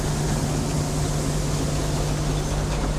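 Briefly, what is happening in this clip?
Bizon combine harvester running loud and steady, heard up close beside the machine.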